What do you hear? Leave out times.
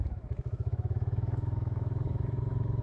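Suzuki Gixxer motorcycle's single-cylinder engine running on the move.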